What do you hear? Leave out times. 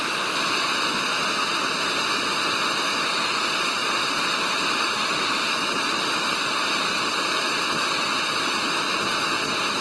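MSR PocketRocket canister gas stove burning with a steady loud hissing rush under a titanium pot, its flame set below full output.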